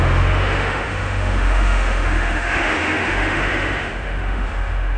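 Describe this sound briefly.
A light flatbed truck drives past close by.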